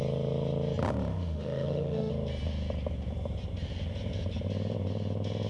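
Yamaha MT-07's parallel-twin engine running on the move at steady revs. About a second in, a gear change: a short clack, and the engine note drops and then picks up again. After that it runs at lower revs with a rougher, less steady note before settling.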